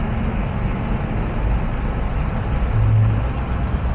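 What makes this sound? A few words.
car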